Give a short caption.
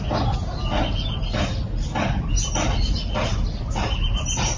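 A bird calling over and over.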